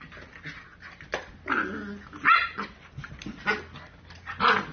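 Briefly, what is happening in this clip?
A puppy and an adult dog play-fighting: growls and barks.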